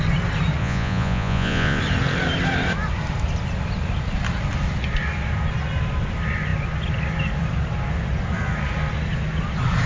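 Scattered bird calls over a steady low rumble of distant traffic or wind.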